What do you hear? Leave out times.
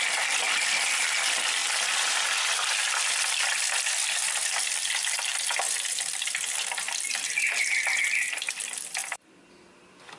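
Chicken pieces deep-frying in a pan of hot oil: a loud, steady sizzle with crackling that eases a little.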